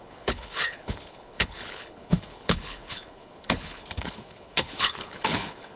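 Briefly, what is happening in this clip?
Steel shovel blade striking and cutting into compacted forest soil while a pit is dug.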